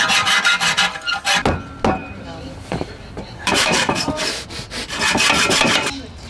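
Hacksaw sawing through the thin aluminium fins of a front-mount intercooler core in rapid back-and-forth strokes. About two seconds in, the sawing stops for a few knocks and a short pause, then it starts again for about two and a half seconds.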